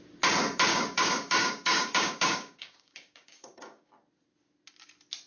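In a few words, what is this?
blank gun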